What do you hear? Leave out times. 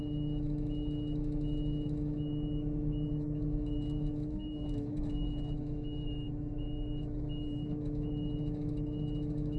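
Kubota KX-080 excavator's diesel engine running steadily under load while the machine tracks and turns around.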